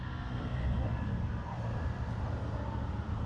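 Road traffic: a motor vehicle's engine running with a steady low rumble over city street noise, loudest about half a second in.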